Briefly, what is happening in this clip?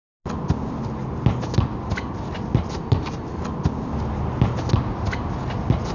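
A soccer ball kicked again and again against a brick wall: pairs of sharp thuds.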